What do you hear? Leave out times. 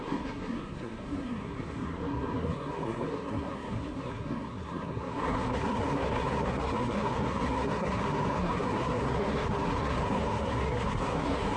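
Passenger train coaches running on the track, heard from the open coach door: a steady rumble and rattle of wheels on rail with wind rush.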